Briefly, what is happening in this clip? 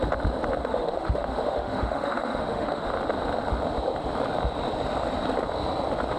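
Longboard urethane wheels rolling over rough asphalt: a steady gritty rumble with wind buffeting the microphone.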